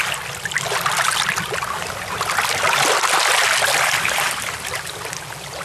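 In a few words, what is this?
waves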